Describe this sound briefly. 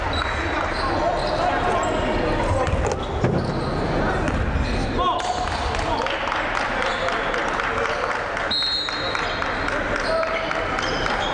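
Basketball game sounds echoing in a large gym: a ball bouncing on the hardwood floor, with players' and spectators' voices and short high squeaks mixed in.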